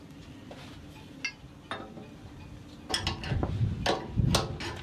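Metal hardware and hand tools clinking and knocking: a couple of single clicks, then a busy run of sharp metallic clinks and knocks from about three seconds in.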